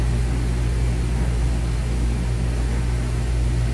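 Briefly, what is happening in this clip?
Steady low mechanical hum with an even rushing noise over it, the running background of commercial kitchen equipment around a gas range.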